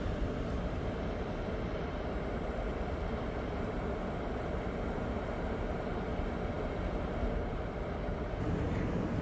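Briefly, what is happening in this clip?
Steady road and engine noise inside a 2003 Toyota Corolla's cabin as it drives on a snow-covered road.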